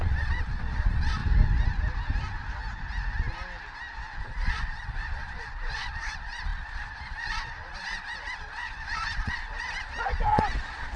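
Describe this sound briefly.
A huge flock of snow geese calling overhead, a dense, unbroken din of high honks.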